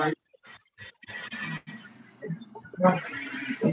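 Indistinct, muffled voice sounds and rough noise coming over a video-call connection, with a brief voiced utterance near the start and uneven, garbled sound through the rest.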